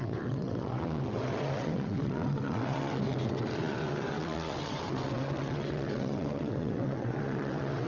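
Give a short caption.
Dirt-bike engines revving and running, their pitch rising and falling repeatedly, mixed with the chatter of a large crowd.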